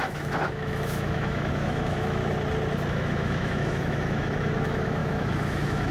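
Diesel engine idling steadily at a constant low pitch. In the first second an aluminium loading ramp clanks twice, about half a second apart, as it is set in place.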